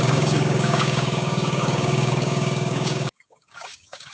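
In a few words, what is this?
engine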